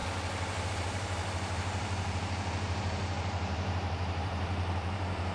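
John Deere 4755 tractor's six-cylinder turbo diesel running steadily under load as it pulls a nine-furrow plough past, a deep even drone that grows slightly louder.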